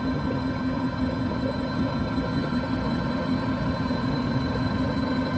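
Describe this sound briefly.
Helicopter engine and rotor heard from inside the cabin: a steady whine made of several constant pitches over an even rush.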